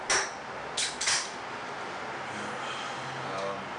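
Aluminium beer cans knocking sharply on a tabletop cluttered with cans: three knocks, one about a quarter second in and two close together about a second in.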